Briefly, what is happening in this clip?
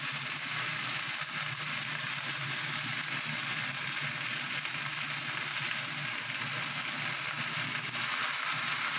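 Leafy greens sizzling loudly in a hot metal wok as they are stir-fried.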